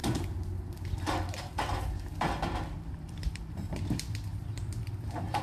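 Irregular knocks, cracks and scraping as roofing is torn off a mobile home roof, the sharpest crack about two seconds in.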